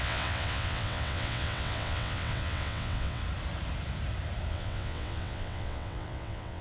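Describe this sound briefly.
Delta Air Lines Airbus A330 twin-engine jet on its takeoff roll and lift-off, engines at takeoff thrust.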